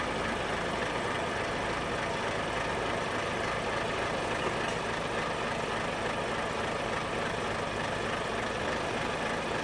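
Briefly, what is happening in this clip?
Volvo FH truck's 12.1-litre D12D inline six-cylinder diesel running steadily at idle.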